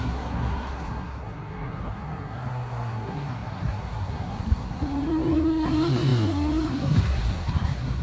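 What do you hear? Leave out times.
Wind buffeting the microphone on a moving motorcycle.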